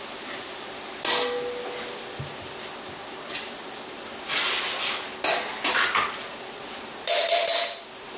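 Metal tongs clinking and clattering against a frying pan and a stainless steel bowl while fries are lifted out. There are a handful of separate knocks with a quick cluster near the end, some ringing briefly like struck metal.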